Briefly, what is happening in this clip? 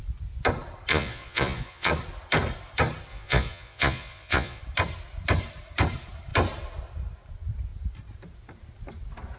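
Hammer striking a wooden roof rafter, driving a nail.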